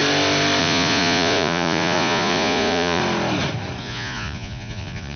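Burnouts at a drag strip start line: a 1957 Ford Sedan Delivery drag car and a diesel pickup spin their rear tyres with engines revving high and tyres squealing. The sound holds steady at first, then wavers in pitch and cuts off about three seconds in, leaving the engines running lower.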